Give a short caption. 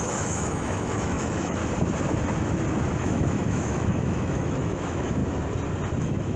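Freight train wagons rolling past on the rails, a steady noise of wheels on track.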